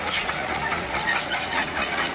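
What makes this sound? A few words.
hydraulic breaker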